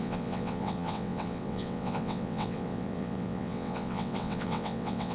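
Computer keyboard keys clicking irregularly over a steady low electrical hum, with a short hiss near the end.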